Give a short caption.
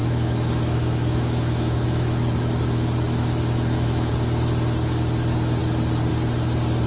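Zlín Z 42 light aircraft's piston engine and propeller running at a steady cruise setting: a constant, loud drone that holds one pitch throughout.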